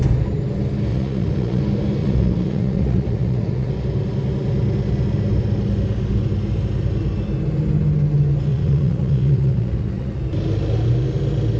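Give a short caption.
Inside a 2009 Nova Bus city bus under way: a steady diesel engine drone with road rumble.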